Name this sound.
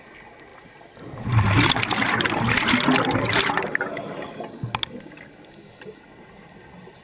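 scuba bubbles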